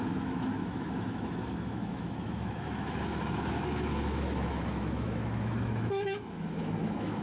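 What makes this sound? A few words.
truck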